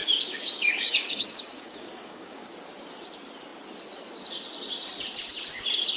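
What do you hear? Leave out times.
European robin singing.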